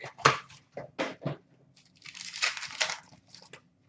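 A few sharp handling clicks, then about a second of crinkling and tearing as a hockey card pack's wrapper is ripped open.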